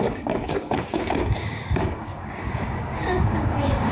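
A child's running footsteps on tarmac: a quick series of footfalls over the first second and a half or so.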